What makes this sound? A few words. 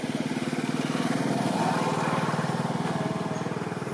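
vehicle engine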